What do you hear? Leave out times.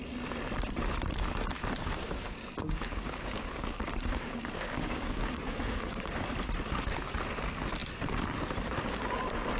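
A 2021 Giant Reign Advanced Pro 29 full-suspension mountain bike ridden down a dirt singletrack: tyres rolling over dirt and roots, with many sharp knocks and rattles from the bike over bumps. Low wind rumble on a chest-mounted camera microphone runs underneath.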